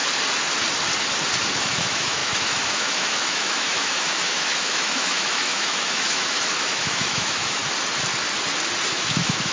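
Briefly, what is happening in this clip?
Steady rain falling on leaves and the ground, an even hiss throughout.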